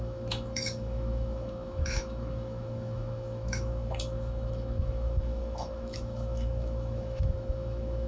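Eating sounds: scattered short clicks and taps of metal forks on ceramic plates as instant noodles are scooped and eaten, with mouth sounds of chewing, over a steady low hum.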